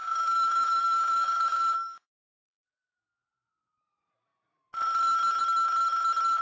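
Electric alarm bell ringing in two loud bursts of about two seconds each, a few seconds apart, with a steady high ring over a buzzing rattle: a station alert sounded ahead of an emergency dispatch call.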